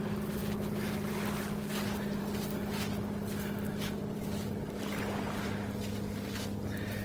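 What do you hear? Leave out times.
A steady low hum runs throughout, with faint, irregular crunches of footsteps on shell-strewn sand.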